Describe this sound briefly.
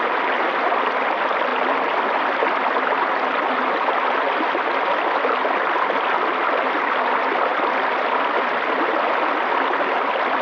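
Small woodland stream rushing and splashing over a low rock ledge and shallow riffles. The rush is steady and unbroken throughout.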